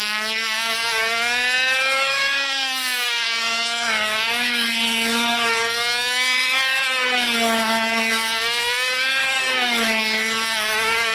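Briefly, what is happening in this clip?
Model airplane's Fox .36X two-stroke glow engine running at high speed in flight, a steady buzz whose pitch rises and falls over and over as the plane flies toward and away from the listener.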